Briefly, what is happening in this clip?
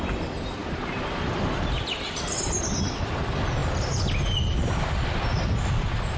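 A steady rush of wind and surf.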